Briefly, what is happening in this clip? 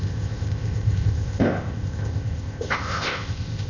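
Sliced onions and garlic sizzling in oil in an aluminium pot, with a steady low hum underneath.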